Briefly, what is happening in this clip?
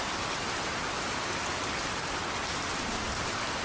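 Steady rain falling, an even hiss of drops.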